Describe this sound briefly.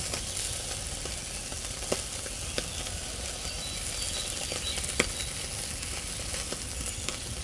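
Tomahawk steak sizzling on a hot cast iron grill over charcoal, a steady hiss with sharp crackles.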